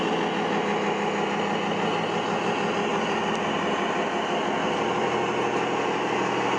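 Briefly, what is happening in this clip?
Simulated truck diesel engine sound from the RC MAN truck's sound module, running steadily at idle.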